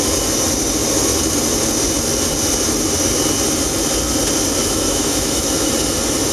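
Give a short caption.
Boeing 737-500's CFM56 jet engines spooling up for a rolling takeoff, heard inside the cabin: a steady loud noise with a faint whine that climbs slowly in pitch, over the rumble of the wheels on the runway as the plane accelerates.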